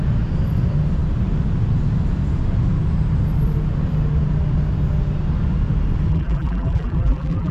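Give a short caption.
Steady city road traffic noise rising from the street below, with a constant low hum.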